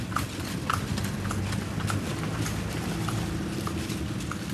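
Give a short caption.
A vehicle's engine running steadily during a ride.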